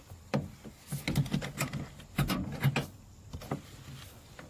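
Britax harness-to-booster car seat's top tether strap and metal hook knocking and clicking as the hook is fastened to the tether anchor on the rear shelf: a series of sharp knocks and clicks, bunched about a second in and again near the middle.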